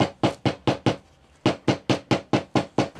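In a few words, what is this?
knocks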